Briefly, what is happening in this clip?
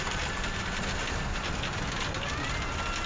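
Steady rumble of wind buffeting the microphone, mixed with road and traffic noise from a moving vehicle.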